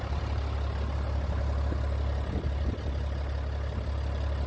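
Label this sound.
wind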